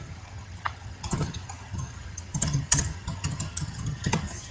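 Typing on a computer keyboard: one click at the start, then a quick, uneven run of keystrokes from about a second in until shortly before the end.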